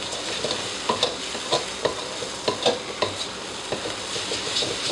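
Spatula scraping and clacking against a wok, a dozen or so irregular strokes, as instant noodles with scrambled egg are stirred, over a steady sizzle of frying.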